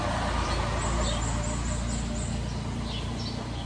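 Steady low background hum and rumble, with a faint run of about half a dozen short high-pitched chirps from about a second in.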